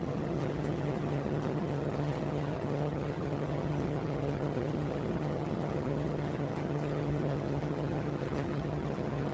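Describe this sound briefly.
Boat diesel engines running steadily under way, a continuous low rumble mixed with the rush of water.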